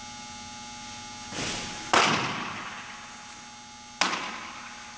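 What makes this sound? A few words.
softball catch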